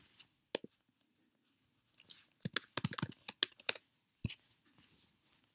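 Computer keyboard and mouse clicks: a few single clicks, then a quick run of key taps about two and a half seconds in as a logon password is typed, and a few more taps near the end.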